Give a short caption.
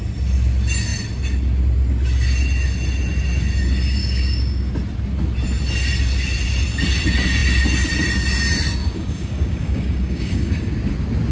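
Empty coal train's steel cars rolling past on the rail with a steady low rumble.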